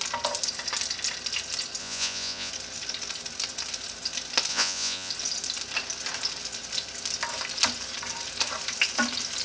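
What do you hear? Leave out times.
Chopped garlic sizzling in hot cooking oil in a pan as it is sautéed.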